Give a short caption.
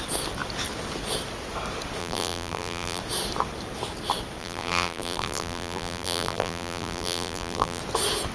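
Bullmastiff puppy gnawing a chew stick.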